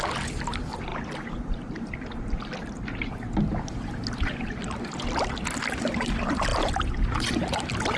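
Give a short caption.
Kayak paddling on calm water: paddle blades dipping and pulling, with water dripping and trickling off the blades in many small, irregular splashes and drips.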